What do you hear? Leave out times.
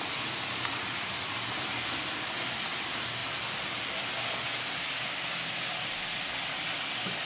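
Steady, even hiss with a low rumble underneath: the running noise and room tone around an N-scale model railway layout with a train in motion.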